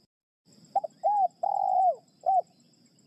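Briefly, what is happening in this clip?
Spotted dove cooing: a phrase of three or four low coos.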